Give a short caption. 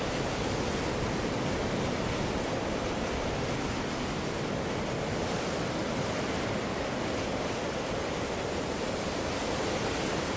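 Stormy ocean with heavy, large waves surging and breaking under high wind, making a steady, dense wash of noise that swells and eases only slowly.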